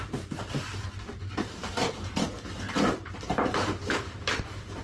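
Paper rustling and crinkling in irregular bursts, with small knocks, as birthday cards are handled and opened; the loudest handling comes about three seconds in.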